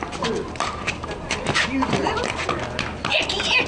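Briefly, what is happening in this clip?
Pickleball paddles striking the hard plastic ball: many sharp pops at irregular intervals, from this and neighbouring courts, over indistinct voices.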